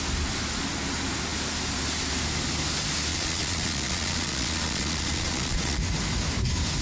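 Alstom Citadis tram rolling slowly past, a steady hiss with a low hum from its running gear. A few low knocks come near the end.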